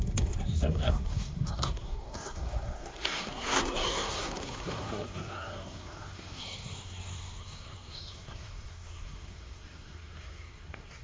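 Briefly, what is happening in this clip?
Electric RC buggy with a brushless motor launching hard, its running sound fading as it speeds off into the distance.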